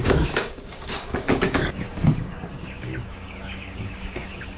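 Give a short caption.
Piglets being lifted into a plastic carrier crate: repeated knocks and clatter against the crate.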